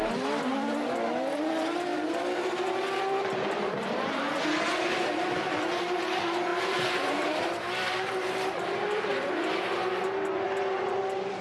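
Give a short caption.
Drift car engines at high revs during a tandem drift, the engine note rising and falling over and over as the throttle is worked, with the hiss and squeal of sliding, smoking tyres beneath it.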